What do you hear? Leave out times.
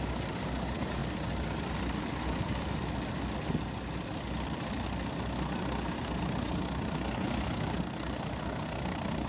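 Engines of a small propeller airplane with two propellers mounted back to back, idling steadily on the ground.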